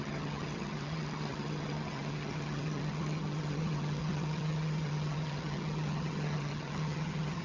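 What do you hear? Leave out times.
An engine running steadily, a constant low hum that holds without change, with one sharp click early on.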